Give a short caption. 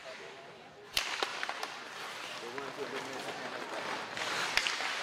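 Ice hockey play in a rink.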